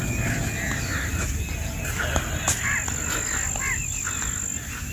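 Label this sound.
car engine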